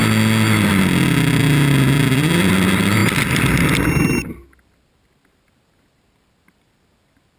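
Gaui quadcopter's electric motors and propellers whining, the pitch rising and falling as the throttle changes. About three and a half seconds in it comes down in the grass with a few sharp clicks, and the motors stop about four and a half seconds in.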